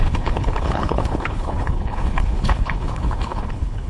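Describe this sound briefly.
Mountain bike descending a rocky singletrack: tyres rumbling over loose stones, with many sharp clatters and rattles from the bike as it hits rocks, over a heavy low rumble of wind on the camera microphone.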